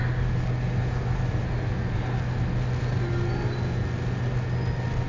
In the restaurant, Freezer Noise, Television sound, Sony PCM D50 + Soundman OKM II
Yonghe District, New Taipei City, Taiwan, 7 August 2013